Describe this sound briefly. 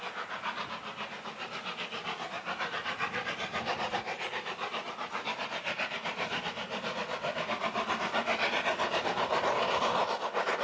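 Steam tank locomotive, the LSWR M7 0-4-4T, working hard with a passenger train: a steady beat of exhaust chuffs with hiss and wheels on rail, growing louder as it approaches.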